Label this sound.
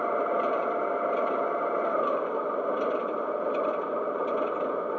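model locomotive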